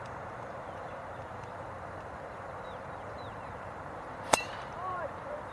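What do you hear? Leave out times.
Golf club striking a ball off the tee.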